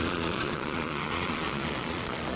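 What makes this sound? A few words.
surf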